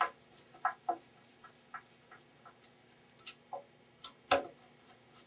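Irregular light clicks and taps, about eight of them, from a screwdriver working a brush clamp back into place on an Ametek 5.7-inch vacuum motor's brush holder; the sharpest tap comes about four seconds in.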